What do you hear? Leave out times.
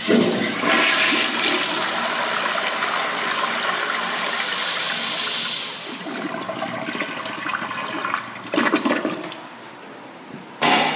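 Flushometer valve on a commercial toilet flushing.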